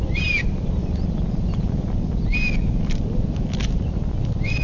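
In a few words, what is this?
animal call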